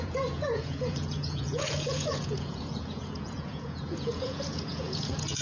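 Chickens clucking softly in quick runs of short notes, with a few sharp taps near the end.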